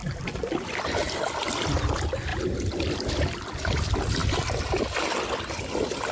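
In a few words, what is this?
water splashing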